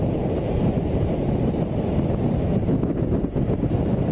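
Wind rushing over the microphone, mixed with the roar of longboard wheels rolling on asphalt at downhill speed.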